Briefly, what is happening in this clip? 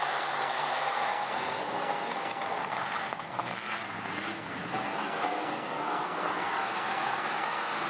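A pack of dirt-track modified race cars running laps, their engines droning together with a wavering pitch.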